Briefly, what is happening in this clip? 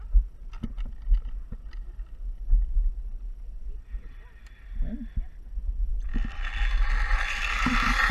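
Zipline trolley running along a steel cable.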